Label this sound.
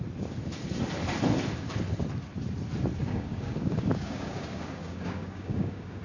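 wind noise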